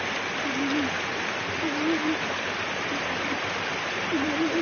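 Steady rushing noise of flowing water, even throughout, with a few faint, brief wavering tones over it.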